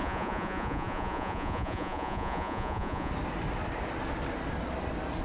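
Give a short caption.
Steady wind rush and rolling road noise on a bicycle-mounted action camera's microphone while the bike is ridden at speed, with a constant low rumble.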